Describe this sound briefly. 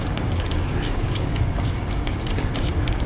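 Light, irregular clicking of a screwdriver turning a screw into the plastic rear mudguard's mounting bracket.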